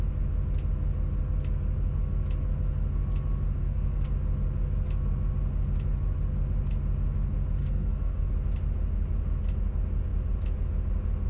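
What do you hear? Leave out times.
Tadano 180G-5 crane's engine running steadily, heard from inside the operator's cab as a loud low drone with a few steady tones.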